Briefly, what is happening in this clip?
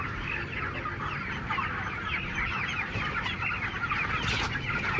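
A large flock of 27-day-old broiler chickens, many birds calling over one another in a dense, continuous din.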